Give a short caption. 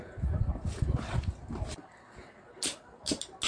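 A paper takeout box is handled and pulled open with low rustling and crinkling.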